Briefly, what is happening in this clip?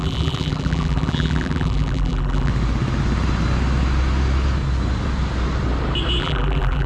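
City traffic heard from a motorcycle: a steady low rumble of engines and road noise.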